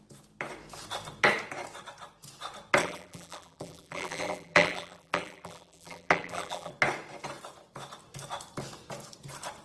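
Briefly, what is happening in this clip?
Stone pestle knocking and grinding against a flat stone mortar (cobek and ulekan) as garlic and shrimp paste are crushed to a paste.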